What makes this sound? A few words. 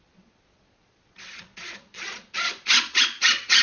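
cordless driver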